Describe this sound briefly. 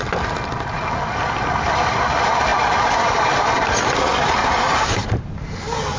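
Radio-controlled crawler's 19-turn brushed motor and 10:1 gear reduction unit whining under load as the truck climbs over rocks, growing louder as it passes close.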